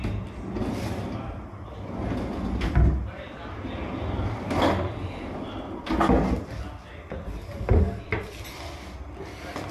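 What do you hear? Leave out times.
Kitchen cabinet drawers and a corner carousel pull-out being opened and closed, their runners sliding and the fronts and baskets knocking shut.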